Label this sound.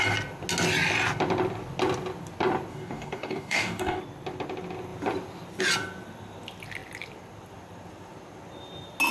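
ladle in pan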